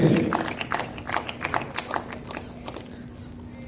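Scattered hand-clapping from a small crowd after a won padel point, fading out over about two and a half seconds. A commentator's short 'oh' comes at the start, and a faint steady low hum remains in the second half.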